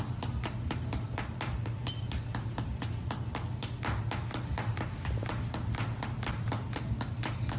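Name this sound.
parrot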